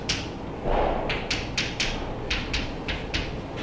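Chalk on a chalkboard as the board is written on: a quick, irregular run of short, sharp taps and scrapes from the chalk strokes, with a duller, louder knock about a second in.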